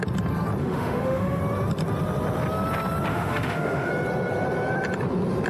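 Electric scooter riding, with steady wind and road rumble and a thin motor whine that climbs slowly in pitch over a couple of seconds midway, as when accelerating.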